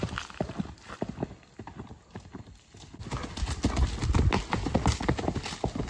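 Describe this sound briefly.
Hoofbeats of a gaited gelding being ridden.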